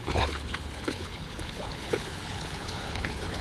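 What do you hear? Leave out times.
Wind rumbling on a phone microphone over a steady hiss of outdoor noise.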